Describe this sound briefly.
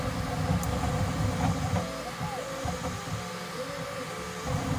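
Bambu Lab X1C 3D printer printing at its fastest "ludicrous" speed setting: fans humming steadily and the stepper motors whining in quick rising and falling glides as the toolhead darts about.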